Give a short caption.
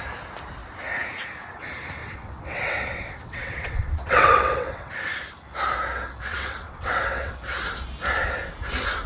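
A man breathing hard from exertion during burpees and squats.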